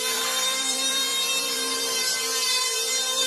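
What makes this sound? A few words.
power tool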